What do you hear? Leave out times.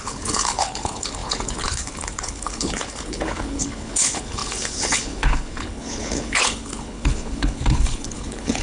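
Close-miked eating sounds: fingers mixing rice into wet duck masala gravy on a steel plate, with chewing. Many short sharp wet clicks.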